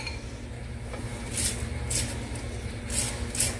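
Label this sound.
knife scraping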